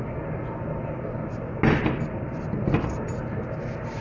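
Water pouring into a stainless steel saucepan, with a sharp knock a little under two seconds in and a lighter knock about a second later as the pot is handled.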